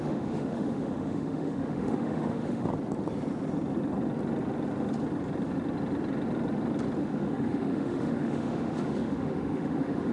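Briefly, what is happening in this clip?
A boat's engine running steadily, heard from on board as an even low drone.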